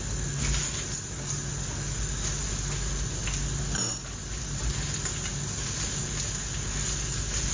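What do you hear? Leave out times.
Spinach sizzling steadily in olive oil in a non-stick frying pan as it wilts.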